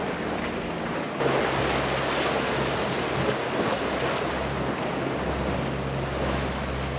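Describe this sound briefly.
Surf and wind buffeting the microphone, with boat engines droning steadily underneath.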